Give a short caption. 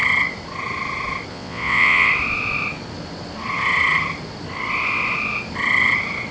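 A chorus of frogs calling.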